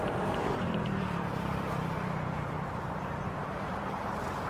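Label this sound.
ambient noise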